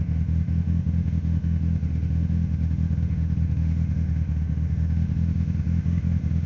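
Beach buggy engine idling steadily, a low, even rumble with a fast flutter.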